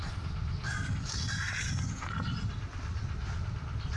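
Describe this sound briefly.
Outdoor noise in dry undergrowth: a steady low rumble with scattered crackles and short rustles of dry grass and brush.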